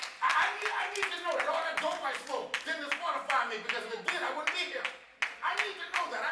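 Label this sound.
clapping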